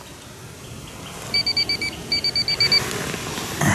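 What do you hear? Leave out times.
Handheld pinpointer probe beeping in rapid runs of short, same-pitched beeps as it closes on a metal target in the soil.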